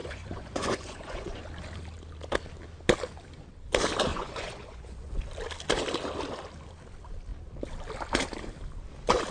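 Booted foot stomping through thin lake ice about an inch thick: about half a dozen sharp cracks as the ice breaks, with water and slush sloshing in between.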